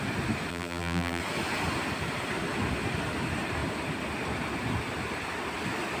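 Sea surf breaking and washing up over the sand in a steady, continuous rush, with wind buffeting the microphone.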